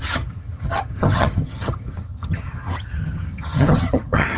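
A few hard knocks and handling noises on a plywood cupboard unit, the loudest about four seconds in.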